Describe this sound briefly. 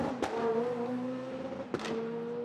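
Rally car engines revving hard, each rising in pitch and dropping back at every gear change, again and again as one car after another drives past.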